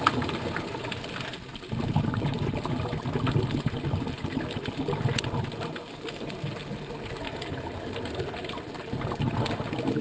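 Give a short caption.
Underwater, a scuba diver's exhaled bubbles rumble out of the regulator in four long spells, breath after breath. A steady crackle of scattered clicks runs under them.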